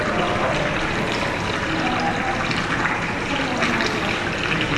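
Steady rush of running water, even and unbroken, with no distinct knocks or scrapes standing out.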